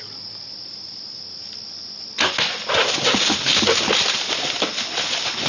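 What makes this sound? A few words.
bow shot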